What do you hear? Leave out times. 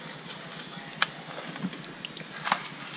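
A hand rummaging through dry wood-shaving bedding in a plastic tub: faint rustling and crackling, with a few sharp clicks.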